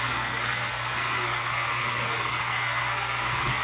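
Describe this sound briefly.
HO-scale model trains running on a layout: a steady low hum over an even hiss of room noise.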